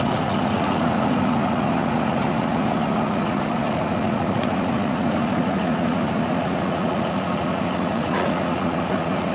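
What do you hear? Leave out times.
Northwest 80D crawler crane's engine idling steadily, with a few sharp clicks over it.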